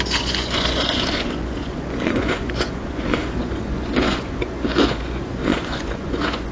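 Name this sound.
eating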